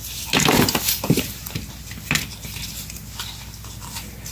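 Handling noise on a workbench: a burst of rustling and clattering about half a second in as tools are picked up, then a few lighter knocks, one sharper near the middle.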